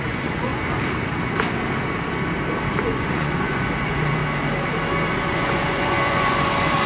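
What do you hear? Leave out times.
Steady in-car traffic noise while creeping in slow city traffic: a low engine hum under an even wash of road and traffic noise.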